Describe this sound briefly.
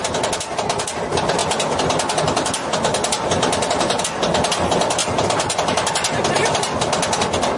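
Roller coaster chain lift: a steady, rapid clatter of the lift chain and anti-rollback ratchet as the train climbs the lift hill, with riders' voices and a few shouts over it.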